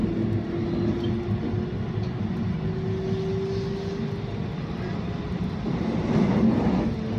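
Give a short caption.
Inside a JR Osaka Loop Line electric train under way.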